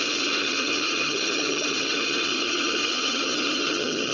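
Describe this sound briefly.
Vortex Tornado 4-inch venturi dredge working, heard underwater at its suction hose: a constant rushing hiss with a steady hum as the hose draws in water and black iron sand (magnetite).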